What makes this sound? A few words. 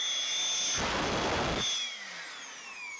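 electric blower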